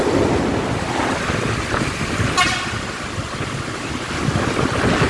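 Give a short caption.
Road traffic in heavy rain as a Mercedes-Benz coach bus pulls away, with short vehicle horn toots at several points.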